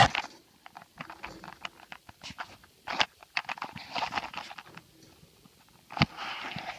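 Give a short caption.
Handling knocks and rattles on a wire cage trap, with rustling and crackling in between. There are three sharp knocks.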